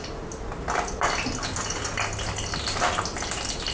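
Dried red chillies sizzling and crackling in hot oil in a kadai as a handful is added, with a sharper tap about a second in.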